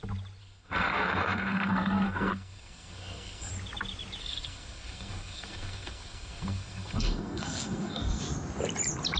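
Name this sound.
bird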